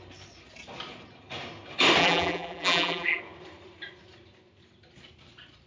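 Red wire bird cage being handled as a lovebird is put back inside: two loud rattling scrapes about two and three seconds in, then a few light clicks.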